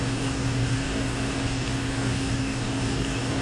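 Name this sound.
mains hum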